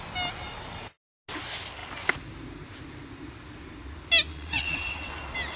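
Birds calling in quiet open-air background: a faint chirp half a second in, one short loud call about four and a half seconds in, then thin whistled notes. The sound cuts out completely for a moment about a second in.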